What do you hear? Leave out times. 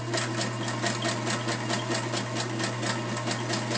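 A single click.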